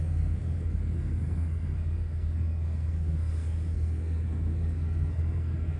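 Steady low rumble of a car driving, heard from inside the cabin: engine and road noise with no change in pace.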